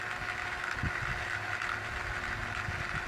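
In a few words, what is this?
bubble machine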